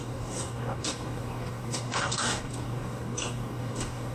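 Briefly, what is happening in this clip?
Close-up eating sounds of seafood boil: wet smacks and squishes of chewing, with scattered short clicks as fingers dip food into the sauce.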